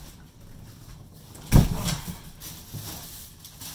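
A large cardboard box being opened and a plastic-wrapped goalie blocker lifted out: quiet rustling of cardboard and plastic, with a single sharp thump a little under two seconds in.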